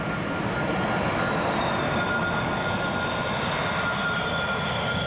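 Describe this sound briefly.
Four CFM56 turbofan engines of a Boeing E-3F AWACS on a low flypast.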